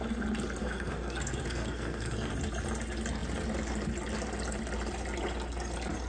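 Water pouring from a glass coffee carafe into a drip coffee maker's reservoir, a steady splashing fill. A single knock sounds near the end.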